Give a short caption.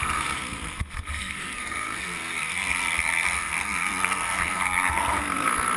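Dirt bike engine, heard from a camera mounted on the bike, revving up and falling back again and again as the rider accelerates and shifts around a motocross track. A few sharp knocks from the bike come through along the way.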